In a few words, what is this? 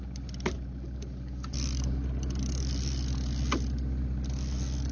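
boat engine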